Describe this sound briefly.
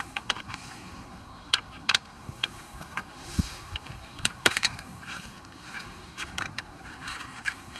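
Allen key turning in a bolt head on a motorcycle's plastic radiator side cover.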